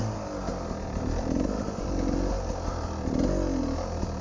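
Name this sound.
dirt bike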